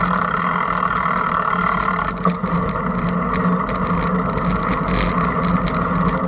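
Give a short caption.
Riding noise of a bicycle picked up by a camera mounted on the bike: a steady hum and rattle with small knocks from bumps in the path. A higher buzzing layer comes and goes a few times.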